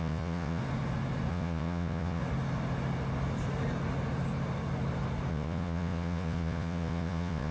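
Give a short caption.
Class 156 Super Sprinter diesel multiple unit heard from inside the carriage while under way: a steady low drone from its underfloor diesel engine over the rumble of the wheels on the track.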